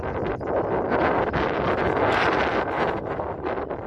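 Wind buffeting the microphone: a loud, steady rushing noise with no distinct strokes or tones.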